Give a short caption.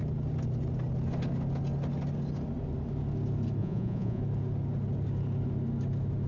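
Subaru STI's turbocharged flat-four engine pulling the car along a gravel road, heard from inside the cabin.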